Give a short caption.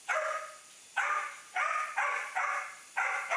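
A dog barking up at a small toy helicopter flying overhead.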